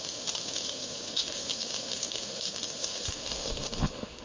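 Bacon sizzling and crackling in a frying pan: a steady hiss with frequent sharp pops of spitting fat. Near the end come two low thumps.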